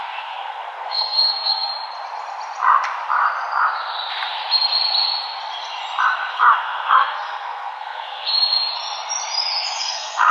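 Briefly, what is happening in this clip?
Wild birds chirping and calling in many short phrases over a steady background hiss of outdoor ambience.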